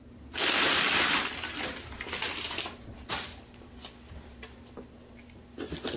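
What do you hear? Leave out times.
Crumpled packing paper rustling and crinkling as it is pulled out of a cardboard box: a short rustle.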